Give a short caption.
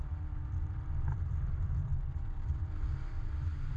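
Car engine revving up and down over and over as the car is driven and slid across snow-covered ice, under a steady heavy low rumble of wind and road noise on an outside-mounted camera.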